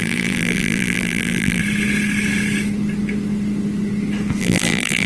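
Small DC loading motor of a Sony DVCAM tape deck whining steadily as it is driven directly from an external voltage, stopping about halfway through. A few sharp plastic clicks and knocks of the loading mechanism being handled follow near the end.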